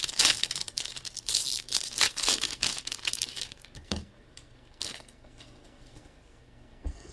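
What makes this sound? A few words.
foil wrapper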